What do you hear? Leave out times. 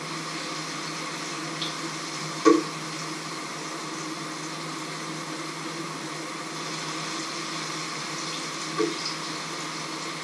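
A metal utensil clinks against a pot and frying pan a handful of times.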